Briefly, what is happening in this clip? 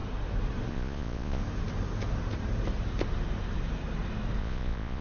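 Steady low rumble of outdoor city ambience, with a few faint clicks.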